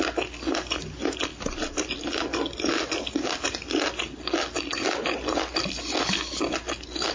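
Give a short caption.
Close-miked chewing of stir-fried shrimp and vegetables.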